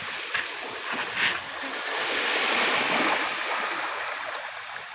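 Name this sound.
waves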